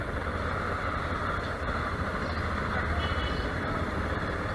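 Yamaha Ténéré 250's single-cylinder engine running at low revs, a steady low hum as the bike rolls slowly forward.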